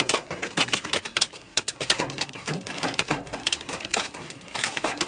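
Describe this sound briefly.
Heavy rain drumming on a car's windshield and roof, heard from inside the cabin as a dense, steady patter with no let-up.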